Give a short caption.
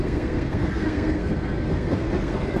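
Freight train of autorack cars and boxcars rolling steadily past close by: a continuous rumble of steel wheels on the rails.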